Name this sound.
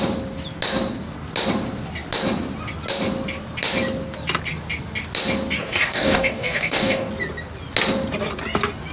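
hammer on anvil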